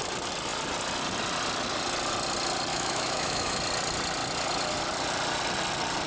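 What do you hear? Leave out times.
Vintage Troy-Bilt Horse rear-tine tiller's small single-cylinder engine running steadily under load while its tines churn hard, dry soil. The sound starts abruptly.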